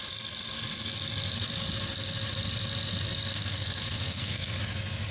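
Small electric motors whirring steadily, with a low pulsing hum underneath and no change in level.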